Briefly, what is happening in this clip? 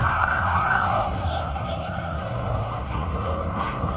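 Emergency vehicle sirens.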